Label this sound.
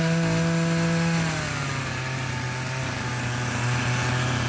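brush cutter engine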